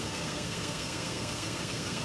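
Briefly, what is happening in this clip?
Fiatagri combine harvester running steadily at working speed while its unloading auger empties wheat grain into a trolley.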